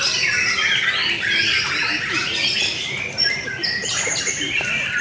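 Many caged white-rumped shamas singing at once, a dense tangle of overlapping whistles, trills and chatter, with one brief sharp click about three seconds in.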